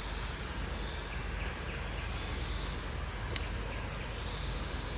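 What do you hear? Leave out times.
Insects in the surrounding forest making a steady, high-pitched drone, with a fainter, higher tone above it.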